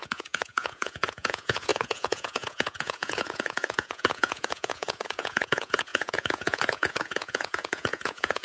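Fast ASMR hand sounds close to the microphone: a dense, unbroken stream of quick taps, flicks and crackling rustles, many each second, made by rapid hand movements and a sheet of paper being flicked near the mic.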